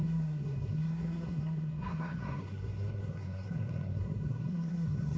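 Parade cars' engines running as they drive slowly past, with a few quick car-horn beeps about two seconds in.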